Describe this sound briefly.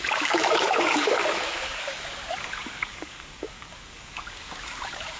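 Sea ice, sludge and pancake ice, lapping at the shore.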